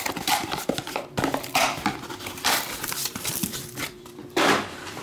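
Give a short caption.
A cardboard trading-card box being opened and handled, with its plastic wrapper crinkling: irregular rustles, scrapes and knocks of cardboard being lifted and set down.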